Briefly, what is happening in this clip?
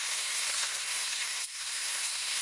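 Pork slices sizzling steadily on a round tabletop Korean BBQ grill plate: an even, high frying hiss, with a few faint clicks and knocks scattered through it.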